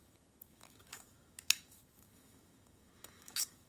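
A few small clicks and taps of a thin front-sight driver turning in a pistol slide as the front sight screw is tightened down, with one sharper click nearly two seconds in and a couple more near the end.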